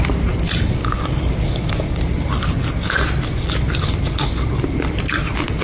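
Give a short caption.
Crunching and chewing of deep-fried scorpion: brittle fried shell cracking in quick bites, close to the microphone.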